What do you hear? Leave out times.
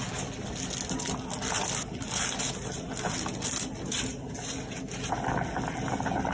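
Doenjang jjigae broth simmering in a pot while a spatula stirs and scrapes through it, with soft sloshing and small knocks against the pot.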